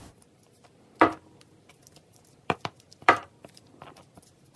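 A makeup sponge dabbed into the cavities of a clear plastic chocolate mold, giving a handful of short, soft taps, four of them distinct, with fainter ticks between.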